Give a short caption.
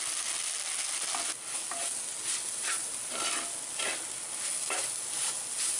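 Chopped shallots and tomatoes sizzling in hot oil with freshly added spice powders, stirred with a wooden spatula in a pot.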